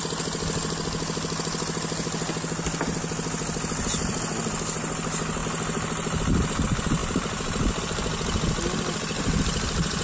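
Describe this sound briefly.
Small boat engine running steadily.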